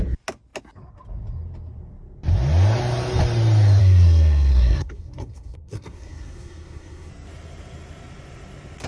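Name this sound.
car controls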